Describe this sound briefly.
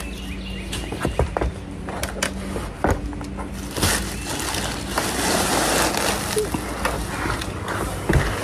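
Hands scooping dead leaves and debris out of a metal roof gutter: rustling and crinkling, with scattered clicks and two sharper knocks.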